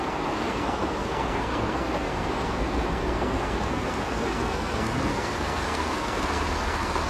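Shallow, rocky mountain river running over stones: a steady rush of water close by.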